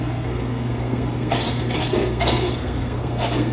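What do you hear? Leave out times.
Steady low hum of a running household appliance.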